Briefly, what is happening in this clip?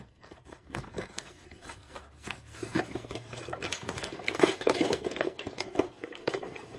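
Cardboard toy box and its packaging being opened and emptied by hand: repeated rustling, crinkling and tearing of cardboard, paper and plastic wrapping, with short knocks of plastic parts set down on a hard tabletop.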